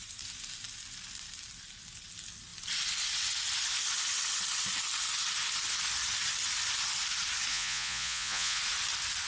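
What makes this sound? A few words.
frying pork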